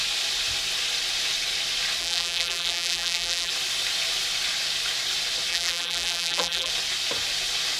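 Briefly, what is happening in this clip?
Battered chicken deep-frying in hot oil in a Dutch pot.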